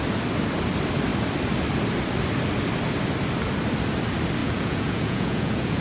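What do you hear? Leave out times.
A steady, even rushing noise with no distinct sounds standing out.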